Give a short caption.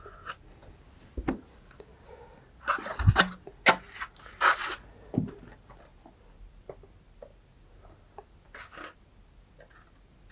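Handling noises of a cardboard-and-balsa model rocket being worked by hand: light fingertip rubbing along the body tube and fin joints.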